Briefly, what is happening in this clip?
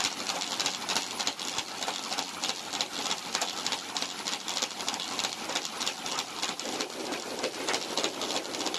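Dog mill running with a dog galloping on its belt: a fast, steady clatter of the belt and rollers under the paw strikes.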